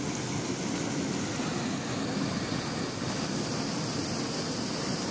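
Fast-flowing river water rushing and churning, a steady unbroken noise.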